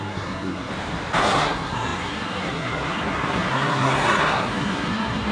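City road traffic: a steady wash of car engines and tyres, with a vehicle swelling past about three and a half to four and a half seconds in.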